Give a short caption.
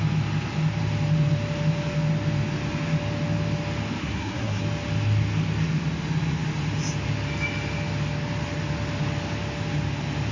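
Five-layer co-extrusion stretch-film cast line running on its trial run: a steady machine hum from its motors and rollers, with a few steady tones over it. Several sharp clicks stand out.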